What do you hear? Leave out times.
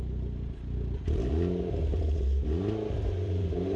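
2016 Opel Corsa OPC's 1.6-litre turbocharged four-cylinder, heard at its twin exhaust tips, with a modified exhaust.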